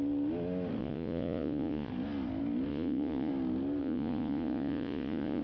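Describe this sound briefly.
Enduro dirt bike engine under way on a trail, its revs rising and falling constantly with the throttle.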